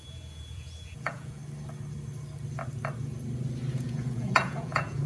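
About five light, irregularly spaced knocks of kitchen utensils over a low steady hum that gets louder about a second in.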